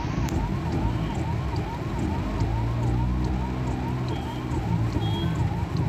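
Emergency vehicle siren going fast up and down, about three rises and falls a second, over the noise of traffic moving through flood water. In the middle a car passes close with a low engine hum.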